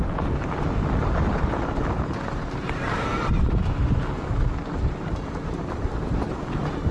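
Electric bike rolling over a rough dirt and gravel track, a steady rumble of tyre noise and wind on the microphone. A few heavier jolts from bumps come about three seconds in.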